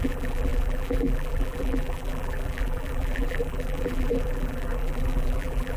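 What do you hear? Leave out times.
Underwater sound picked up through a speargun-mounted camera's housing: a steady low rumble with a faint hum and scattered faint taps.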